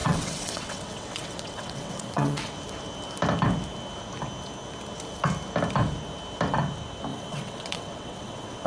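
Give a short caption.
Wooden spoon stirring a thick, chunky butter sauce in a stainless steel pot, in short, irregular strokes that swish and squish through the liquid.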